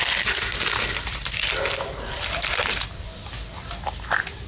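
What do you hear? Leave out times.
Macaques crunching dry, uncooked noodles: irregular clusters of sharp crackles and snaps, with quieter gaps between them.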